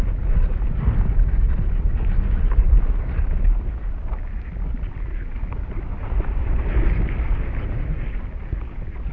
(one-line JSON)
{"title": "Kranenburgweg, Den Haag - hydrophone rec in the shore - wind moving the reeds", "date": "2009-05-10 18:42:00", "description": "Mic/Recorder: Aquarian H2A / Fostex FR-2LE", "latitude": "52.09", "longitude": "4.27", "altitude": "6", "timezone": "Europe/Berlin"}